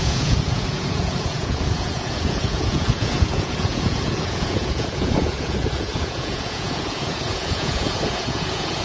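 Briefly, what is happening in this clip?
Steady, even roar of aircraft turbine noise on an airport apron, from a parked Ilyushin Il-76 military transport plane.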